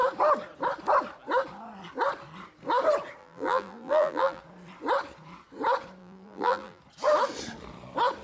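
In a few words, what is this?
dog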